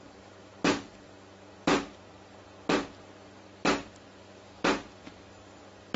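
Hammer striking a five-tooth pricking iron six times, about once a second, driving it through the wallet leather onto a marble or granite slab to punch stitching holes. Each strike is a sharp knock.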